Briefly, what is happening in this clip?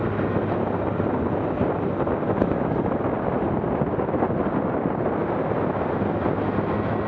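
A vehicle's engine running steadily under way, with wind noise.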